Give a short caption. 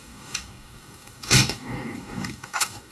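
Clear plastic film and aluminium foil shielding crinkling and crackling as they are handled by hand, in irregular crackles and sharp clicks.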